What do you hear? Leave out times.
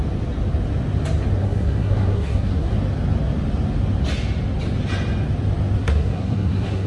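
Steady low machine hum of an electric overhead hoist and factory machinery, with a few sharp metallic clinks from the chains and the hanging bundle of steel leaf springs as it is moved.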